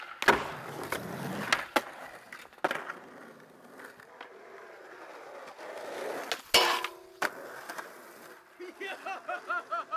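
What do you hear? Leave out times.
Skateboard wheels rolling over pavement, with repeated sharp clacks of the board popping and landing.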